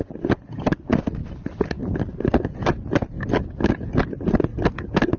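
Quick, irregular thumps and scuffs, about three to four a second, of someone moving fast on foot with a body-worn camera knocking and rubbing against their clothing.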